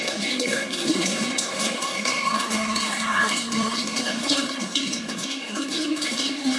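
Many large cowbells (Schellen and Treicheln) clanging continuously and irregularly as a crowd of marching children swing them with each step.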